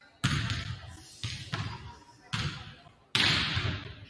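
Basketballs bouncing on a hardwood gym floor: about five sharp bounces, each with a long echo in the large hall, the loudest near the end.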